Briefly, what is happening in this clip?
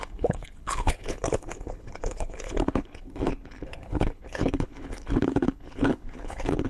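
Thin ice cubes being bitten and chewed: dense, rapid crunching and crackling of ice between the teeth, with no break.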